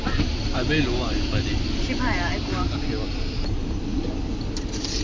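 Steady low rumble of a moving passenger train heard from inside a sleeper carriage, with voices over it and a laugh about three and a half seconds in.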